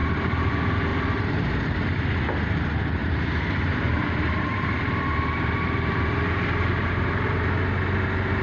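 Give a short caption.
A large engine running steadily with a low drone and faint held whines.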